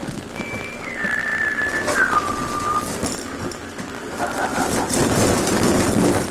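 A thin whistle-like tone that steps down through three held pitches over a couple of seconds, then rubbing and light knocks of rubber balloons being grabbed and jostled by a baby.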